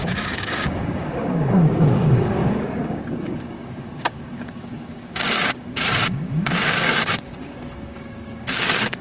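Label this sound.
welder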